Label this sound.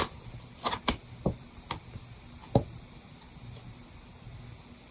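paper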